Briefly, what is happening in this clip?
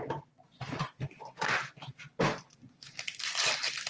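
A foil trading-card pack being torn open and its wrapper crinkled. Scattered taps and rustles of cards come first.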